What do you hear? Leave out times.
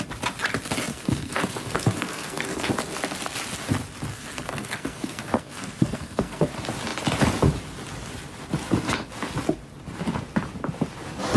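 Bubble wrap and plastic packaging crinkling and rustling as hands dig through a cardboard box, full of small crackles.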